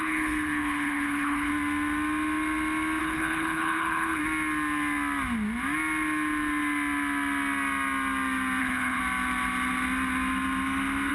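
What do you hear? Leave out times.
Sport motorcycle's inline-four engine heard from on board at high revs on a race track.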